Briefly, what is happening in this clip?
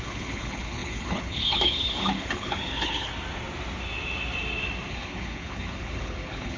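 Tata Hitachi ZAXIS 140 hydraulic excavator's diesel engine running steadily under load while digging.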